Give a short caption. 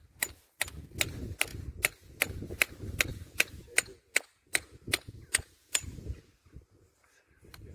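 Farrier's hammer tapping on horseshoe nails in a horse's hoof.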